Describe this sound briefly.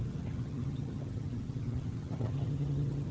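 Engine of an overland 4x4 truck running at low speed as it drives along a rocky dirt trail.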